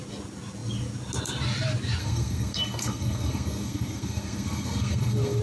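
A handful of faint computer-mouse clicks, spread out with pauses between them, over a low steady background hum.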